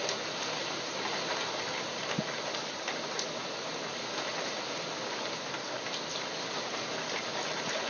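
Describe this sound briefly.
Steady heavy rain falling, a constant hiss with individual drops ticking close by now and then.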